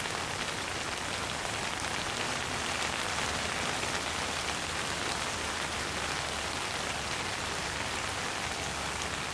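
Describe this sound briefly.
Steady heavy downpour of rain: an even hiss of falling rain with individual drops ticking close by.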